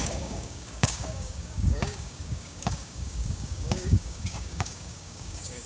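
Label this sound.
basketball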